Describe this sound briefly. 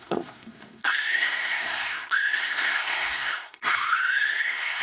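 DCA ADPB280 cordless impact wrench's motor test-run free from a separate battery in short trigger pulls.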